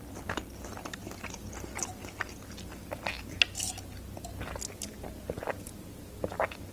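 Close mouth sounds of a woman sipping a drink through a plastic straw: short sips and swallows with small wet clicks scattered irregularly throughout.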